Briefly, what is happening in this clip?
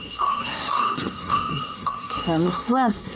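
Goat being hand-milked into a metal bowl.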